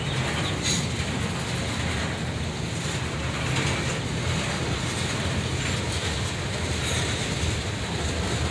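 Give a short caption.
Freight train cars rolling past close by: a steady low rumble of steel wheels on rail, with scattered clicks and clanks from the wheels and couplers.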